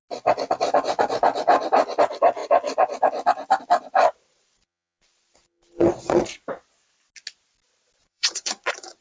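Dog panting fast, about six breaths a second, for about four seconds. Two loud knocks follow about five and a half seconds in, then faint rustling.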